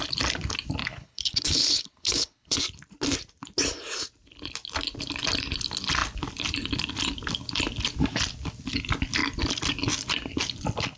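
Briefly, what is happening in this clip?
Close-miked eating: chewing and crunching of spicy braised chicken feet and glass noodles, with wet mouth smacks, broken by a few louder slurping bursts of noodles and broth.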